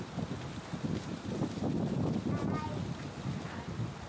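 Wind buffeting the microphone in low, uneven rumbles, with a brief high voice about two and a half seconds in.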